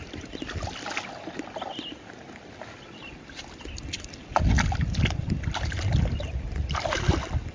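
Water splashing and sloshing around a person's legs as they wade into a shallow river; quieter at first with small splashes, getting louder and heavier about halfway through.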